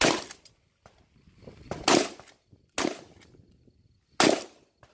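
Shotgun fired four times at uneven intervals, the shots a second or two apart.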